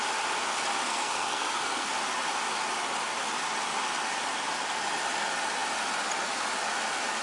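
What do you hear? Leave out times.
Kubota tractor's diesel engine running steadily as it pulls a round baler through rice straw.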